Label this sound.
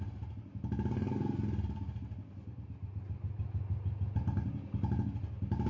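motorcycle exhaust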